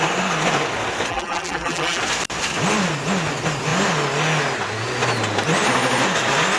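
Citroën Xsara WRC rally car's turbocharged four-cylinder engine heard from inside the car, revs rising and falling again and again over a dense rush of gravel and dust noise, as the car goes off the line into the roadside grass.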